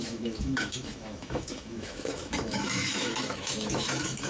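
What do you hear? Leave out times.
Spoons and forks clinking and scraping against ceramic bowls of noodle soup as it is eaten: a string of light clicks.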